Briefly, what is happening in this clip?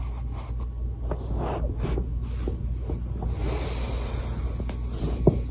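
Light rubbing and scuffing of a ridged foam roller and clothing against carpet as a body shifts on the roller, over a steady low hum.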